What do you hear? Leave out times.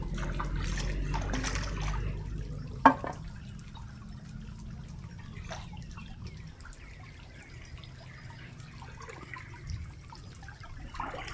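Shallow rocky stream water sloshing and trickling.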